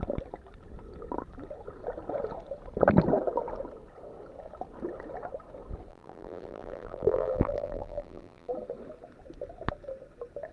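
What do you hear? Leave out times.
Water gurgling and sloshing around a submerged camera.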